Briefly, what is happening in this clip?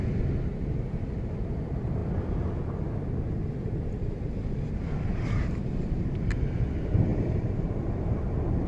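Sea wind buffeting the microphone as a steady low rumble, with surf washing on a rocky shore underneath.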